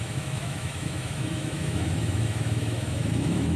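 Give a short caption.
A motor vehicle engine running steadily.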